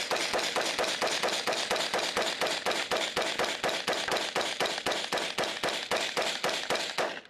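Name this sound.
rifle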